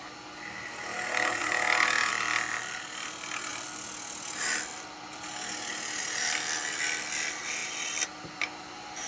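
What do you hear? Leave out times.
Wood lathe running with an alder cauldron blank spinning in the chuck. A hand-held turning tool cuts the inside bottom in repeated passes.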